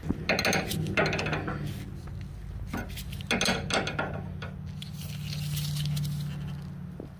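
Open-end wrench clicking and clinking on the steel tie rod jam nut as it is tightened against the sleeve to lock the adjustment, several separate metal clicks over a low steady hum.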